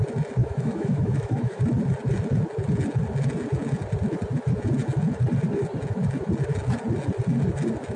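Airliner cabin noise in cruise: the steady low roar of the jet engines and the airflow over the fuselage. It is heard through the window seat and has a rapid, uneven flutter in the rumble.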